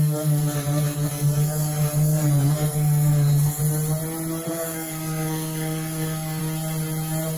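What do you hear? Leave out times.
Cordless random orbital sander with 120-grit paper starting up and running with a steady hum.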